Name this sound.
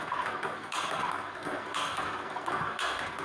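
table tennis ball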